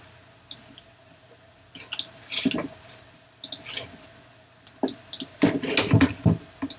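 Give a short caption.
Computer mouse clicking: a dozen or so scattered, separate clicks.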